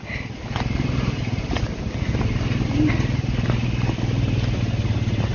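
A motor engine running steadily with a low hum, coming in about half a second in.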